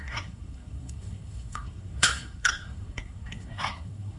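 Pickled banana peppers being forked out of a glass jar and dropped into beef juice in a slow cooker: a handful of soft wet squishes and small fork-on-glass clicks, the clearest a little past two seconds in.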